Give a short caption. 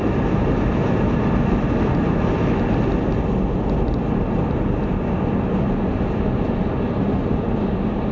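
Loud, steady running noise of a vehicle in motion.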